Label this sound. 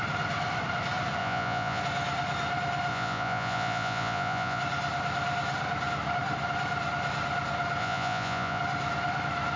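motorcycle engine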